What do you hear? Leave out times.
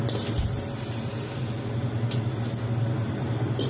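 Metal wok ladle scraping and clinking against a ceramic plate as stir-fried noodles are served, in scattered taps and scrapes, over a steady low kitchen hum.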